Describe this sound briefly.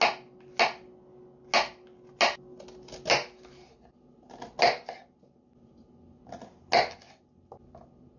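Kitchen knife cutting vegetables on a plastic cutting board.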